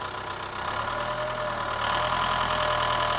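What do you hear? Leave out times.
Tractor engine running steadily, its pitch dipping and rising again a few times as it revs.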